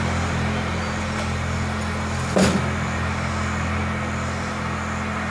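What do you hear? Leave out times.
Steady low hum.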